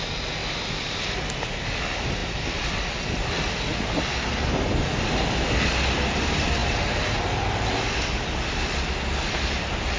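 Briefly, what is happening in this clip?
Steady street traffic noise, with a low rumble of motor vehicles underneath.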